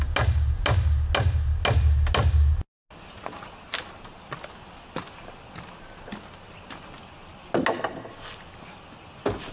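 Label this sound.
hammer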